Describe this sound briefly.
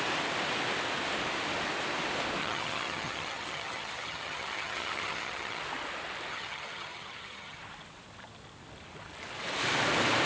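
Surf washing on a shore.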